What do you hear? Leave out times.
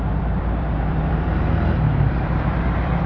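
A car driving on a city street: steady engine and tyre noise.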